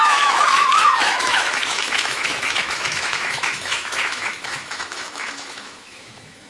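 Audience applauding after a dance performance; the clapping is loudest at first, then thins out and dies away about five and a half seconds in.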